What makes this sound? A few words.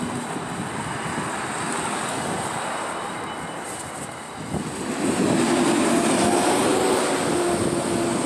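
vehicle engine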